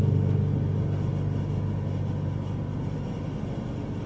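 The final chord of an acoustic guitar ringing out, its low notes fading slowly away.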